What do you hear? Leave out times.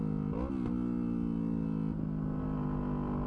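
Yamaha R3's 321 cc parallel-twin engine running on the move, its note sagging and rising with the throttle.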